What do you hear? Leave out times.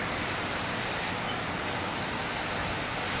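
Steady rumble and hiss of harbour and city ambience.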